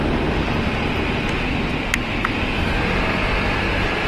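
Steady riding noise from a Vespa Sprint S scooter underway: the low hum of its single-cylinder engine mixed with wind on the microphone. A brief sharp click comes about two seconds in.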